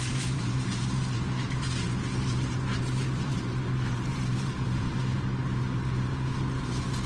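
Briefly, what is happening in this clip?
A steady low hum from a motor or appliance.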